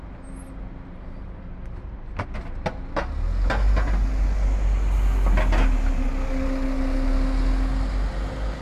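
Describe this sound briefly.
Scania OmniCity double-decker bus pulling away and driving off.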